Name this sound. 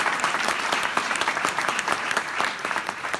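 applause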